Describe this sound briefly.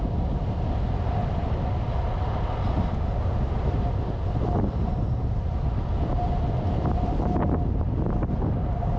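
Wind noise on the microphone over a steady low rumble of road noise from a bike in motion.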